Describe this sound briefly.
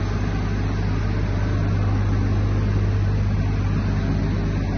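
Wirtgen W 100 F cold milling machine's diesel engine running steadily with a low, even hum.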